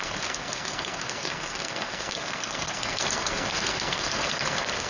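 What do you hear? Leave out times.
Rain falling into a shallow puddle on grass: a steady patter of drops hitting the water.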